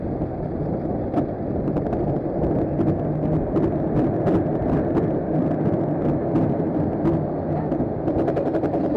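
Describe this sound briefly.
Small roller coaster train running along its track: a steady low rumble with scattered sharp clicks from the wheels and track.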